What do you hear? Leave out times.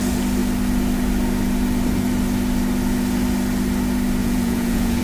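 Hands softly stroking and rubbing a bare back, faint under a steady low hum and hiss.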